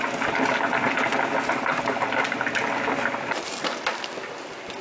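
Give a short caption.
Pots simmering on a stove: a braise and a soup bubbling and sizzling, with light clicks of a metal spoon against the pan.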